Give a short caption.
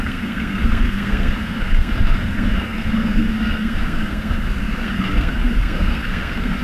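Water rushing and splashing along the hull of a Hanse 355 sailing yacht moving under sail, with a steady low rumble underneath.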